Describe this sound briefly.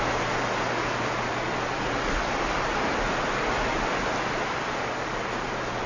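Small waves breaking and washing up a flat sandy beach.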